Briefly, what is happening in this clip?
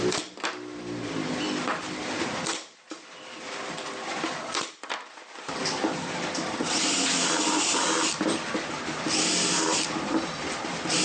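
Pneumatic brad nailer firing into pine boards.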